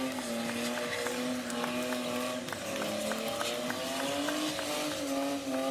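BMW 3 Series saloon's engine held at high, steady revs, its pitch wavering up and down a little as the car is driven in tight circles, with tyre squeal.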